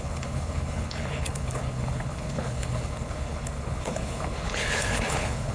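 Steady low hum of a lecture hall's microphone system with scattered clicks from laptop keys or trackpad, including one sharp click about three and a half seconds in and a duller thump a second later.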